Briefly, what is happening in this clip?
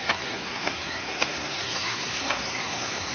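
Steady rain falling on a wet paved road, with scattered sharp drip ticks close by.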